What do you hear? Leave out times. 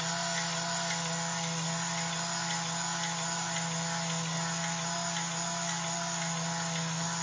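Atlas HO-scale turntable's motor drive unit and gearbox running, a steady mechanical drone as the bridge rotates under indexing control.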